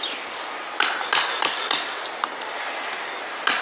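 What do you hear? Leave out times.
Hand chisel with a curved gouge blade cutting into fresh birch wood as the bowl of a cup is hollowed: sharp cracks as chips break away, in clusters of a few with short pauses between, and a few scraping cuts.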